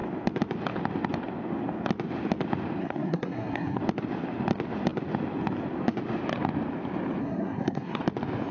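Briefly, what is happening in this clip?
Fireworks display: a steady barrage of shells bursting, many sharp bangs in quick succession over a continuous noise.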